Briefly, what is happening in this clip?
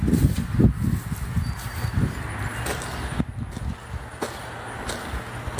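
Footsteps on gravel with low rumble from the handheld phone microphone.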